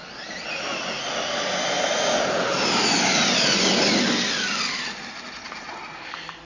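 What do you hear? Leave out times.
Traxxas E-Revo RC truck with a 2000 kV brushless motor on a speed run.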